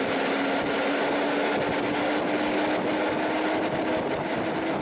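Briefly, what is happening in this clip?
EN57 electric multiple unit running along the line, heard from on board: rail and running noise, and a motor whine whose tones climb slowly in pitch as the train gains speed.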